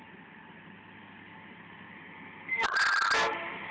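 EMD GT-22CW diesel locomotive approaching with a steady rumble, then a short, loud horn blast about three seconds in, lasting under a second.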